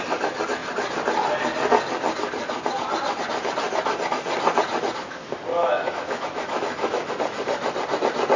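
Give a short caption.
Green colored pencil rubbing faintly on paper in quick back-and-forth shading strokes.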